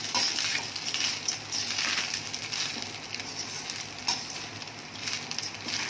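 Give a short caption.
Perforated steel spoon scraping and clinking against a stainless steel pan as coconut rice is stirred and tossed: irregular metal-on-metal scrapes and knocks, with a soft rustle of the rice.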